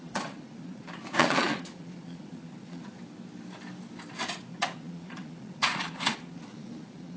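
Toys knocking and clattering as a toddler rummages through a toy chest: scattered knocks, with a louder, longer clatter about a second in.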